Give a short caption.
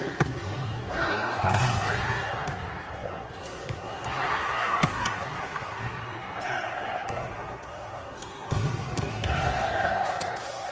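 Volleyball rally in a large gym: the ball is struck again and again in sharp smacks from passes, sets and hits, while players' shouted calls ring out throughout.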